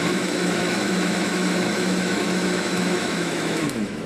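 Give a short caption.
Countertop blender running steadily as it purees chunks of tomato, bell pepper, cucumber and watermelon into gazpacho.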